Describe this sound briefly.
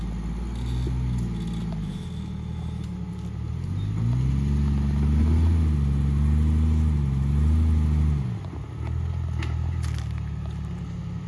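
Lifted off-road Jeep's engine working under load while rock crawling, its revs rising and falling again and again as it climbs over rock ledges, with a few light clicks.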